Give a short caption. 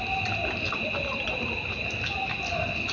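Eating sounds: fingers working rice and curry on a plate, with chewing and short mouth clicks. A steady high-pitched whine runs underneath, with faint wavering tones behind it.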